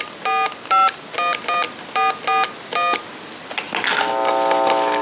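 Touch-tone (DTMF) beeps as a number is keyed on a Telemania duck telephone's keypad: about eight short dialing tones in quick succession, then a click and a steady tone.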